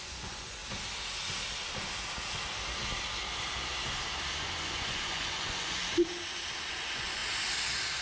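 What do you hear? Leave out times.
Narrow-gauge steam locomotive hissing loudly as steam blows off.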